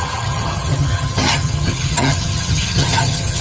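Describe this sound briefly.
Chopped onions and ginger-garlic paste sizzling in hot oil in a stainless steel pan, stirred with a metal spoon.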